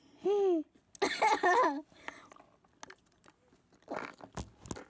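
Children's wordless vocal sounds: a short call that dips and rises in pitch about half a second in, then a louder, higher burst of voice, close to laughter, about a second later. A few soft rustles near the end.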